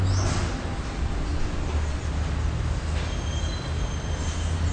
Cra., Medellín, Belén, Medellín, Antioquia, Colombia - Parqueadero
A simple vista parece un simple lugar donde se dejan estacionados los autos, más conocido como “parqueadero”. La verdad tiene un significado mucho más especial, los vehículos suelen ser los frutos del esfuerzo de sus dueños, símbolo de que continuar luchando a pesarde las adversidades tiene un gran valor, tanto es así que merecen un lugar especial donde ser custodiados con los mejores cuidados
4 September 2022, 16:40